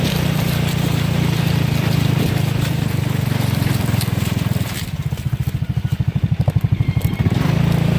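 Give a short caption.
Tractor's diesel engine running steadily at work, a low drone.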